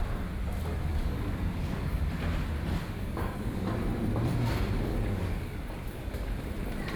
Songshan Airport Station, Songshan District - MRT stations
9 November, ~13:00